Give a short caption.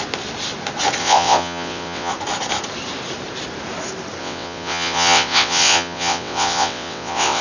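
Soft black charcoal pencil drawing on a painted paper page.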